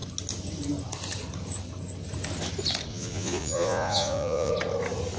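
Metal link chain on a dog's collar clinking in scattered light clicks as the dog moves to its food bowl, with a drawn-out animal cry from about three seconds in to near the end.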